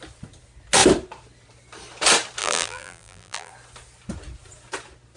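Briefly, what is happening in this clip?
Nerf foam-dart blasters firing, sharp pops and smacks.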